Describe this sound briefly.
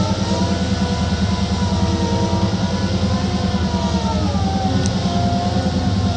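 Tata Hitachi EX210LC excavator's diesel engine running steadily under working load, with a whine that slowly rises and falls as the boom and bucket move.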